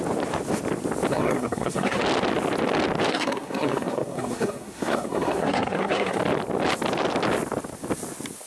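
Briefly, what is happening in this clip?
Gusty wind buffeting the camera microphone, surging unevenly, with a few brief lulls.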